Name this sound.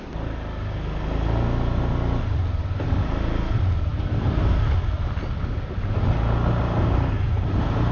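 motorbike engine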